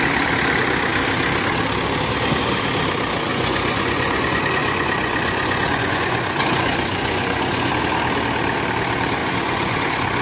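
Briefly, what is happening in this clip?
Diesel tractor engines running steadily under load: a Mahindra tractor working a loaded sugarcane trolley out of soft field ground.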